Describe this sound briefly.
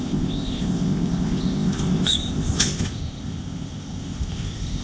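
Steady low rumble of city traffic with faint, scattered bird chirps.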